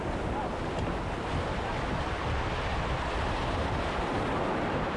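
Sea waves washing and breaking, heavily masked by steady wind noise on the microphone.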